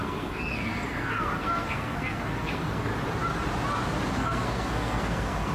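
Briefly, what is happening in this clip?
Outdoor pond ambience of birds calling in short, scattered chirps.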